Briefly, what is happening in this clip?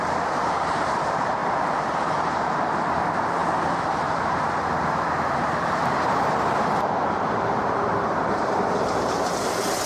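British Airways Airbus A380 climbing out after takeoff, its four Rolls-Royce Trent 900 engines making a steady jet roar that swells and eases slowly.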